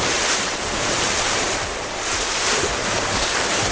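Steady rush of wind on the microphone and the wake churning along the hull of a Ranger Tugs R25 motor boat underway, with a faint low engine hum underneath.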